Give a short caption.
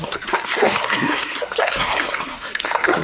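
Paddling a packraft on calm water: a paddle dipping in, with irregular splashes and water dripping and trickling off the blade.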